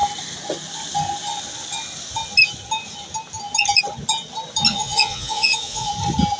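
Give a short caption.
Iron gearing of a bull-driven Persian wheel turning, giving a steady, rhythmic squeak of metal on metal with scattered light metallic clinks.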